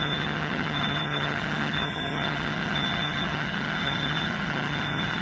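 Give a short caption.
Yanmar tractor's diesel engine running steadily in reverse while being winched out of mud.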